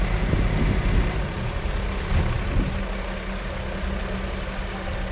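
Steady low mechanical rumble, like an engine running, with a few faint ticks.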